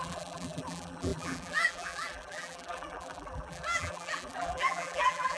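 A dog yipping in short, high-pitched barks, several a second, starting about one and a half seconds in and coming thicker toward the end.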